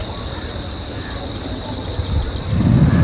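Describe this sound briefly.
Steady high-pitched insect chirring from grassland.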